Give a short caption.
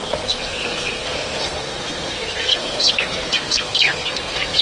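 Many wild birds chirping and calling over one another: short, high chirps, some in quick trills, with a faint steady hum underneath.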